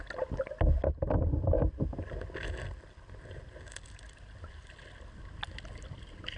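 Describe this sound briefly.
Shallow river current heard from a camera submerged on the pebble bed.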